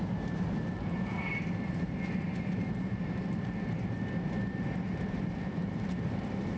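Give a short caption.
Interior running noise of a 500 Series Shinkansen travelling at speed: a steady low rumble with a faint, steady high-pitched whine.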